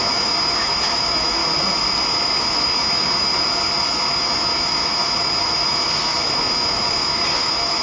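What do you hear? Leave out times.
CNC wood lathe running with a steady high whine from its motors.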